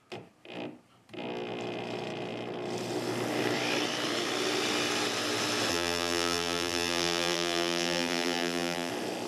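Variable-speed electric drill spinning a small model piston air compressor with a Scotch yoke mechanism. It starts up about one and a half seconds in and runs continuously, and its whine climbs in pitch and then falls back as the drill speeds up and slows down. It cuts off at the very end.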